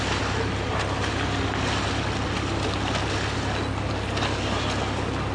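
Cruise boat's engine running steadily, a constant low hum under a light wash of wind and water noise.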